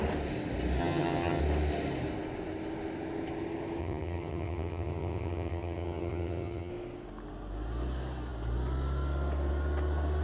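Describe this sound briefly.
2022 Subaru Outback Wilderness's turbocharged 2.4-litre flat-four revving hard under load on a steep, sandy, rutted dirt climb, with tyres scrabbling in loose dirt.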